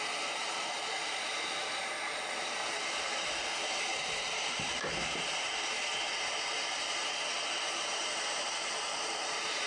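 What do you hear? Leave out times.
Small butane pencil torch burning with a steady hiss as its flame heats a part in a lathe chuck to free it.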